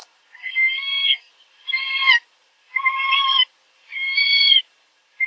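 A tuxedo cat meowing over and over in a recorded bath video, sped up to double speed so each meow is short and high. There are about six meows, roughly one a second, and a brief click just after the start.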